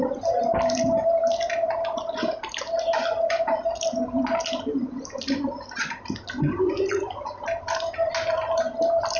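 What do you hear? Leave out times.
Close-miked eating sounds: wet chewing and many sharp mouth clicks on soft sabudana khichdi, with fingers gathering food on a steel plate. A steady faint tone runs underneath.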